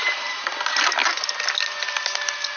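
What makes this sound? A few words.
cordless drill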